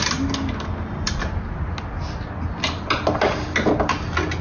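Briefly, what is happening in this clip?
Scattered clicks, clinks and knocks of hand tools and metal parts being worked on a motorcycle's front suspension, over a low steady hum.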